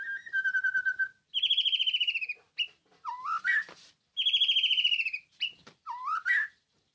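White-rumped shama (murai batu) singing in its cage: a rapid trill, then a loud fast-pulsed phrase falling slightly in pitch followed by short rising notes, with the same phrase and rising notes repeated.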